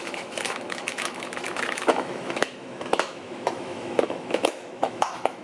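Plastic bag crinkling as pickled radish slices are tipped into a plastic food container, then a run of sharp snapping clicks as the container's clip-lock lid is pressed shut.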